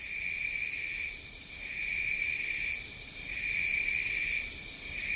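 Insects chirping faintly: a high chirp pulsing about three times a second over a lower trill that swells and fades about every second and a half.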